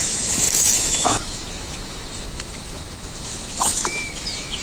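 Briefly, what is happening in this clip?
Wild birds calling faintly: repeated quick runs of high chirps and trills, with a few short rising-and-falling whistles.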